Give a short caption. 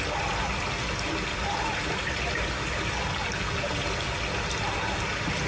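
A small stream running steadily, faint.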